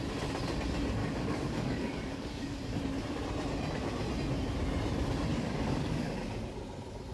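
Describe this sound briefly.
Freight train cars rolling past at close range: steel wheels clattering on the rails over a steady low hum.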